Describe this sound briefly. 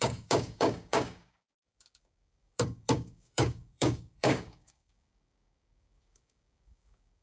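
Claw hammer driving nails through galvanized steel angle brackets into a softwood timber post and beam.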